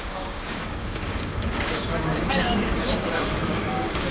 Lisbon, Electrico - sound drive
ambience in tram electrico nr.28 while driving through the city. binaural, use headphones
Lisbon, Portugal, July 2010